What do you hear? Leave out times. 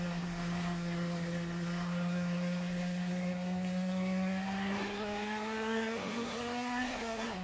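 Fiat 124 Coupe's twin-cam four-cylinder engine running hard at racing revs.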